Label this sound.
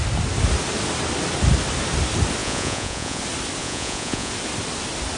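creek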